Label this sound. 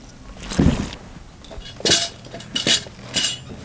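thud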